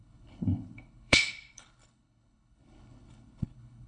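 A copper bopper strikes the edge of a flint biface once: a sharp, ringing crack that is the loudest thing here, with a softer knock shortly before it and a couple of faint clicks just after.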